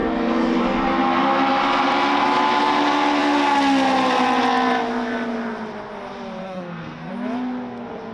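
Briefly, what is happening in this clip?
Toyota Starlet KP61 race car's engine revving hard through the gears, heard inside the cockpit. The pitch climbs and drops sharply at each upshift, with quick dips and rises in between.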